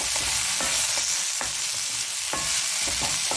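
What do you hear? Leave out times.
Shallots, garlic, tomato and dried red chillies sizzling steadily in oil in an iron kadai, stirred with a wooden spatula that scrapes and taps against the pan again and again.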